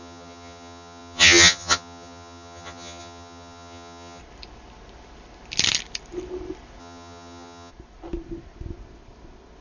Bone Being cracked
Sound of bone being crushed (not actual bone, just hard taco shells.)